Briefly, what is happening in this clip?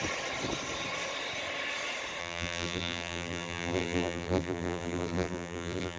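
London Northwestern Railway Class 350 electric multiple unit passing at speed.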